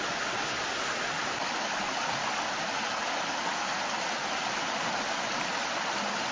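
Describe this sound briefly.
Rocky river rushing over a shallow cascade.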